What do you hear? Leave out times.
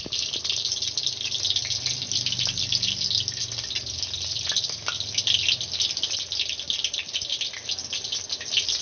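Masala-stuffed brinjals shallow-frying in hot oil in a kadhai: a steady sizzle dotted with fine crackles and pops.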